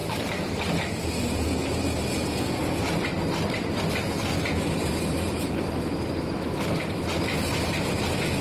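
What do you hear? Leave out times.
Automatic programmable copy stitching and folding machine running, its wire-stitching head clattering rapidly as notebooks pass under it, over a steady machine hum.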